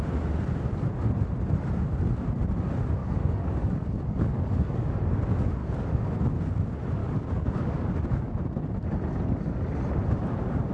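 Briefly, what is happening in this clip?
Wind buffeting the microphone: a loud, steady low rumble that holds level throughout.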